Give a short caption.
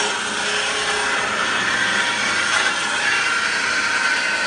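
Ellis horizontal metal-cutting bandsaw running and slowly cutting through a round metal tube: a steady motor hum with the blade rasping through the metal.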